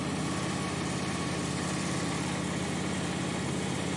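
John Deere X724 lawn tractor's liquid-cooled Kawasaki V-twin engine running steadily just after a cold start.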